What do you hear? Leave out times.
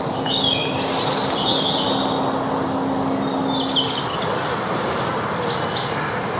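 Outdoor field ambience: scattered short bird chirps and calls over a steady background noise.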